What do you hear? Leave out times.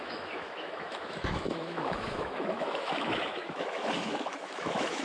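Shallow stream running over stones, a steady rushing of water.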